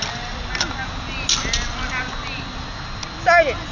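Sharp slaps and knocks of hands striking drill rifles during a rifle drill movement, several separate strikes in the first two seconds. A short shout near the end.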